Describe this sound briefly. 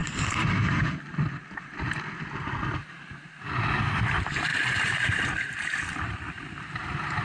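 Shallow river water splashing and sloshing in irregular bursts as a hooked mandarin fish is played toward the bank, with scattered knocks and rubbing from handling close to the camera.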